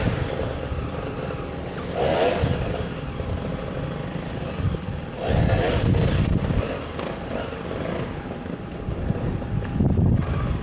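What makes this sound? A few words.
motorcycle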